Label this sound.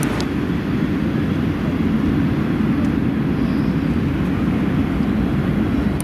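ambient noise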